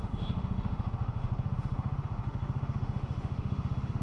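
Royal Enfield Meteor 350's single-cylinder engine running steadily while being ridden, heard from on the bike as an even, rapid pulsing beat.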